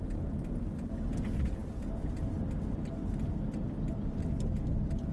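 Car driving along a road, heard from inside the cabin: a steady low engine and road rumble.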